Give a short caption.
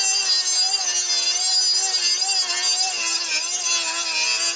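Dremel rotary tool with a cut-off wheel cutting through a steel bolt held in a vise: a high motor whine that sags in pitch as the wheel bites, with a harsh grinding hiss of the wheel on metal.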